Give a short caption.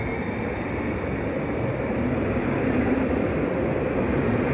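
Koleje Mazowieckie electric multiple unit pulling out past the platform, with a rising electric whine as it gathers speed and the steady running noise of its wheels on the rails.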